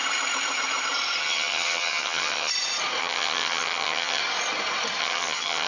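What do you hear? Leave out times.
Metal lathe running while a cutting tool turns the face of a cast brake disc.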